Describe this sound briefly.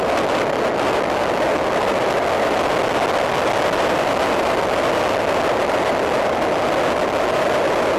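Steady driving noise inside the cabin of a 2009 Honda Civic Si at speed on a race track: its four-cylinder engine mixed with heavy wind and road noise.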